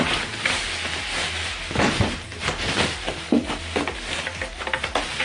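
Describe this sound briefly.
Thin protective foam wrapping rustling and crackling in irregular bursts as it is pulled off a subwoofer cabinet, with a few sharp handling knocks.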